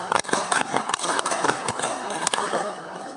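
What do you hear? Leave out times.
Balloons from a giant balloon-sculpture dragon being popped by a crowd: a rapid, irregular stream of sharp pops over crowd chatter.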